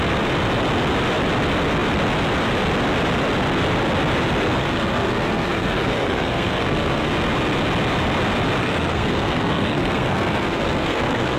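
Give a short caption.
Loud, steady rush of airflow and electric motor noise from a camera riding on a Radjet 800 RC plane in flight, with its pusher propeller running on a 4S battery; the sound overloads the small microphone without a break.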